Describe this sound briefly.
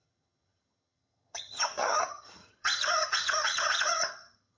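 Child's bicycle squeeze-bulb horn honking squeakily in short blasts.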